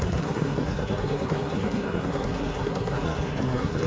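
Domestic sewing machine running steadily at high speed, its needle stitching free-motion quilting along an acrylic ruler template.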